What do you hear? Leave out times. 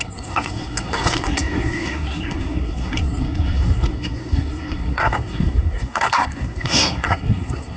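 A metal spoon scraping and clicking against a mess tin as rice is scooped out and eaten, with a few sharp clicks and brief scrapes over a low rumble.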